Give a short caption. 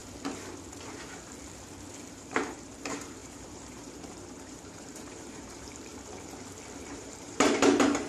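Prawn and snake gourd curry sizzling as it simmers in a non-stick wok while a wooden spatula stirs it, with a few scrapes and knocks of the spatula on the pan.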